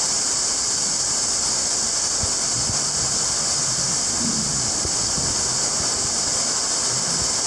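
Wind buffeting the microphone over open sea: a steady rush of wind and water with a few brief low thumps as gusts hit the mic.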